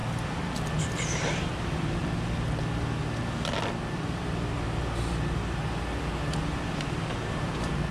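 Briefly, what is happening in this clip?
Steady low hum of rooftop HVAC equipment running. Over it, a cardboard box is cut open and its packing handled.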